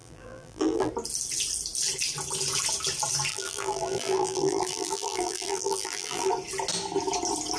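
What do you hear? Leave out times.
Tap water running into a bathroom sink.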